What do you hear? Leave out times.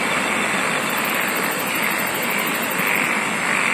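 Dense evening chorus of frogs and insects calling in a rice paddy, a steady pulsing din.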